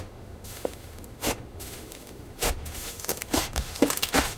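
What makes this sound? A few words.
slime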